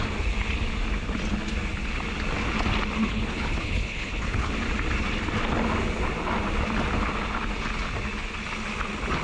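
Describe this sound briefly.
Mountain bike riding fast down a dirt-and-rock singletrack, heard as steady wind noise on a GoPro microphone along with the rumble and clatter of the tyres and bike over rough ground.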